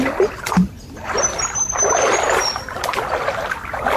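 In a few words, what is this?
footsteps in water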